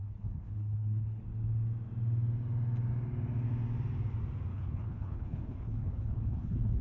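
A sports car driving past on a race track at moderate revs on a cool-down lap: a steady engine note that swells as the car approaches, with tyre and road hiss rising to a peak as it passes.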